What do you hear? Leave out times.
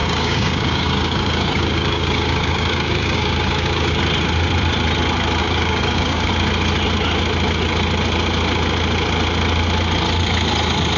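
Komatsu forklift's engine running steadily as it is manoeuvred, a constant low hum.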